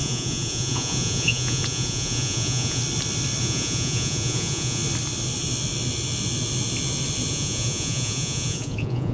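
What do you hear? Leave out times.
Small ultrasonic cleaning bath running with water pumped through tubing and trickling into a glass beaker: a steady watery hiss with a high-pitched whine over a low pump hum.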